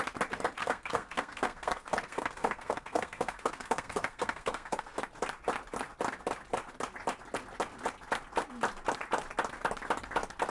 Soundscapes > Indoors
Applause (Theatre Audience - Indoors)
Long applause. Crowd of about 60 people in a small, indoors, theatre venue (full-house). "#0:21 someone is whistling entousiastically". "#1:05 people are starting leaving their seats and move toward the exit while speaking in low voices and whispers". Recorded with Tascam DR-05X portable mini recorder.
hall, whispering, whistling, whistle, Crowd